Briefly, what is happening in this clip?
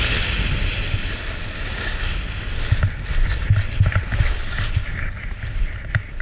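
Skis hissing over snow with wind rushing on a body-mounted camera's microphone.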